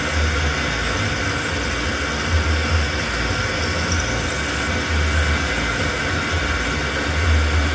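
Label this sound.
metal lathe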